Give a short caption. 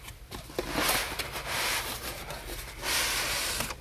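Cardboard toy-train boxes being handled: a box slides out of its outer carton with rustling and scraping.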